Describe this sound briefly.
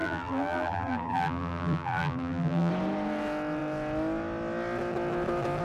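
Drift cars, including a Nissan 350Z, sliding in tandem.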